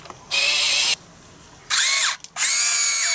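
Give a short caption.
Electric drive motors and gearboxes of a Huina 1594 RC excavator whining as it drives on its tracks. A few short bursts come first.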